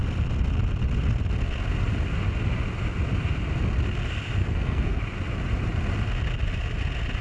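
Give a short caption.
Bass boat running at speed under its Mercury OptiMax 150 two-stroke outboard: a steady engine drone buried in a loud rush of wind and water.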